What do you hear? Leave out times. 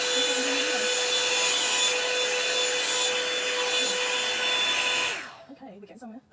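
Revlon hot-air brush dryer running with a steady whine and rush of air.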